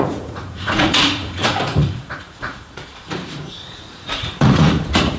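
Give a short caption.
Handling sounds in a small room.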